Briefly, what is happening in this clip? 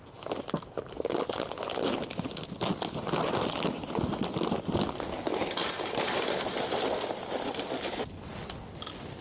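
A plastic snack bag of sunflower seeds crinkling and rustling as it is handled and the seeds are poured into a wooden bowl.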